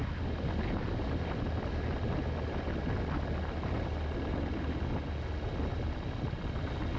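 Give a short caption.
Motorcycle riding at a steady road speed: its engine running under a heavy, steady rush of wind noise on the microphone.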